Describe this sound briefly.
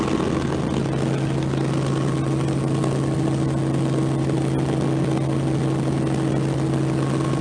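Robinson R44 helicopter in steady cruise flight, heard from inside the cabin: a loud, even drone of its six-cylinder piston engine and rotors, with a constant low hum.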